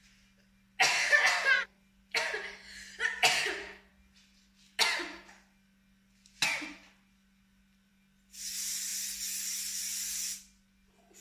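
A person coughing in a string of short, sharp bursts, then a can of cooking-oil spray hissing steadily for about two seconds near the end.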